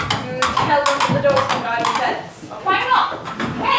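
Coconut halves knocked together as hoofbeats, a quick run of sharp clops in the first second, over voices.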